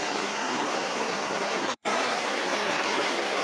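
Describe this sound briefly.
Mountain creek rushing steadily over rocks and small cascades.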